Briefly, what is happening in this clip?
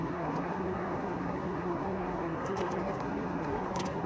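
Steady in-flight cabin noise of a Boeing 777, an even rushing hum, with a few faint crinkles of paper as a wrapped food item is opened.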